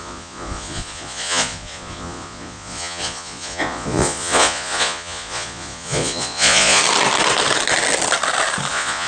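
Plastic cling film crinkling as it is stretched over a plastic soap mould and pressed down by gloved hands. Faint, scattered crackles at first, then denser, louder crinkling in the last few seconds.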